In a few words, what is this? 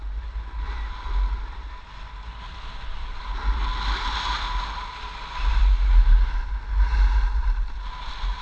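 wind noise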